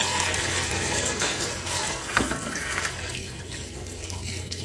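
Water pouring from a glass measuring jug into a stainless steel pot of chopped vegetables, a steady splashing that grows quieter after about three seconds. A single short knock comes about halfway through.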